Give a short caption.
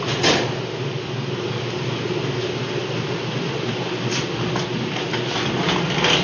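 Homemade top-loading washing machine running: a steady electric motor hum under the swishing of water and clothes churned by the agitator, with a few short, louder swishes.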